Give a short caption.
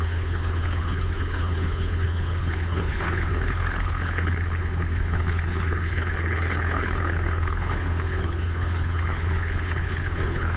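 A light aerobatic aircraft's piston engine and propeller drone steadily in flight, heard from inside the cockpit.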